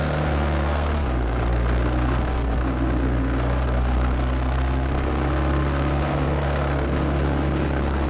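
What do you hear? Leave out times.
Vehicle engines idling close by, a loud steady low engine note with other engine notes wavering in pitch above it.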